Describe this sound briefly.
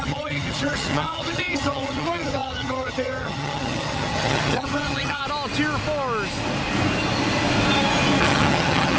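Union Pacific freight locomotive's multi-chime horn sounding two long blasts.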